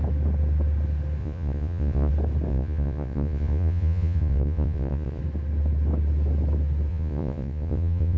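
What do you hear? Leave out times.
Wind buffeting the microphone in uneven gusts, over the steady drone of a boat's engine and the wash of the water.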